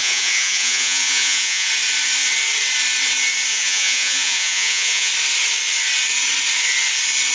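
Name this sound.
angle grinder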